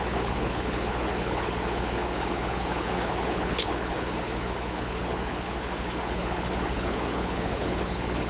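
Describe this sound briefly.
50W CO2 laser engraver-cutter running a cutting pass at 60% laser power around an engraved wooden board: a steady mechanical hum and whir.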